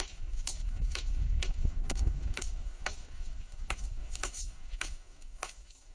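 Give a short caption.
A fixed-blade knife chopping into a branch laid across a log.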